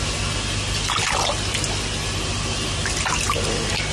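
Water splashing and dripping in a shallow basin as a goldfish is handled in it by hand, with a cluster of splashes about a second in and another after three seconds, over a steady background hiss.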